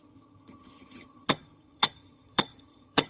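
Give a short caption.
Hammer striking stone, shaping walling stone.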